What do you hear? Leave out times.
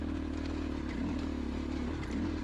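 Dirt bike engine running steady and hard under load, ridden up a rocky hill climb.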